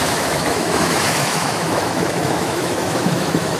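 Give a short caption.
Tubewell outlet pipe gushing a thick stream of water into a concrete tank: a steady rushing and splashing.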